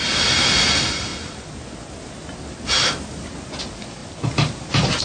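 A soft hiss lasting about a second, then a short scrape and a few light clicks and knocks as a soldering iron is lifted away from a freshly soldered wire joint.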